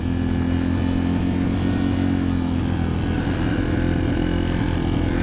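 Yamaha TT-R230 dirt bike's single-cylinder four-stroke engine running steadily as it rides along a dirt trail, its pitch wavering slightly. Heard from a microphone inside the rider's helmet.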